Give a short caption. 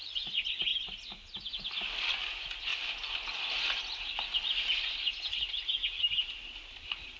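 Steady chorus of small birds chirping and singing in the background.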